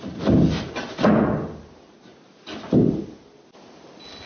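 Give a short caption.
Knocks and thumps.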